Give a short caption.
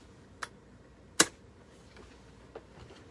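Handling knocks from the plastic base of a Rowenta steam generator iron as it is turned round on the pressing board.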